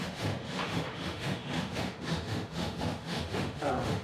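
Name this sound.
rasping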